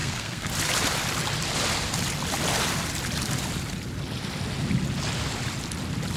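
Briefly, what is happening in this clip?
Gusty wind and water noise over a steady low rumble.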